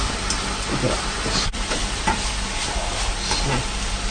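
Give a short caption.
Julienned burdock root and carrot sizzling as they are stir-fried in a wok, with a steady hiss and scattered light clicks as chopsticks toss them against the pan.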